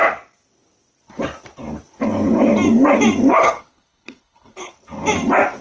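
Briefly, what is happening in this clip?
Dog playing with a squeaky chicken toy.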